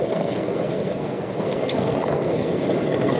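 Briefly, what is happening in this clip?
Longboard wheels rolling over asphalt: a steady rumble.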